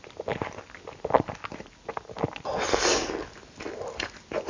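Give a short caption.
Close-miked chewing and biting of fast food: a dense run of small wet chews and crisp crunches.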